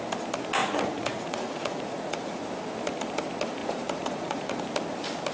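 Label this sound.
stylus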